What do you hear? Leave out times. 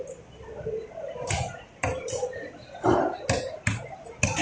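Cleaver blade chopping through red snapper onto a thick wooden log chopping block.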